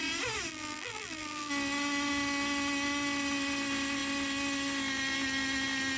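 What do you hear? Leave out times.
1/10-scale nitro RC car's glow engine revved in a series of quick throttle blips.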